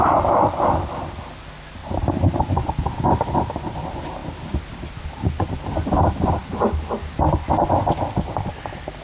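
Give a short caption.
A man weeping close to a microphone: irregular sobs and caught breaths.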